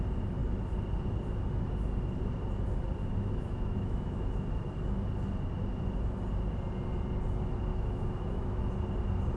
Soundscapes > Urban
Nighttime ambience with frequent passing cars in a warm Tbilisi summer setting. Clean mono urban movement with a steady traffic presence. If you’d like to support my work, you can get all my ambience recordings in one pack on a pay-what-you-want basis (starting from just $1). Your support helps me continue creating both free and commercial sound libraries! 🔹 What’s included?